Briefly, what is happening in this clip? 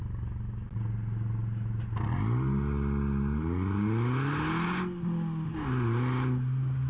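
Exhaust of a Chevy Sonic RS 1.4-litre turbo four-cylinder with the muffler deleted and the stock resonator kept, heard at the tailpipe while driving.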